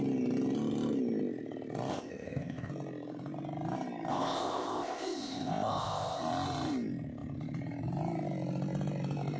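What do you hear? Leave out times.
Chainsaw cutting tree branches, revving up and down over and over so its pitch keeps rising and falling.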